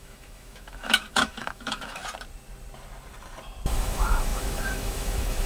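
Metal tongs and a knife clicking and scraping against plates and a frying pan while food is plated: a few short clinks. About three and a half seconds in, a steady hiss comes up suddenly.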